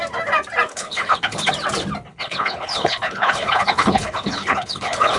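Several young Bangkok gamecocks clucking and calling over one another, a noisy run of short calls with a brief lull about two seconds in.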